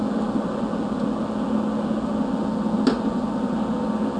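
Steady hum of a switched-on Miller MIG welder, with one sharp click about three seconds in as the wire-feed drive-roll tension arm is handled. The sound cuts out briefly just before the end.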